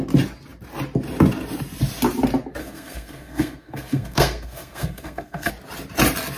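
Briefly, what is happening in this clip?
Cardboard shipping box being opened by hand: irregular scraping, rubbing and tearing of the tape and cardboard, with scattered knocks and clicks as the box is handled on the table.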